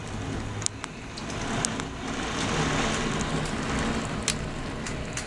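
Heavy rainstorm: a steady rush of downpour and wind that swells about one and a half seconds in and eases near the end, with scattered sharp ticks of drops striking close by.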